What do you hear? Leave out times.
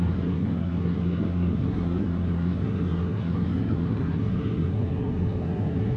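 Passenger airliner's engines heard inside the cabin, a steady loud drone with a low hum, during the climb just after takeoff.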